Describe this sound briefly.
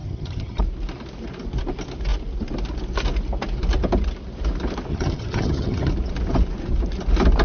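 Jeep Wrangler driving slowly over a rocky dirt trail: a steady low rumble from the engine and tyres on loose stones, with frequent short clicks, knocks and jangling rattles as the vehicle bounces.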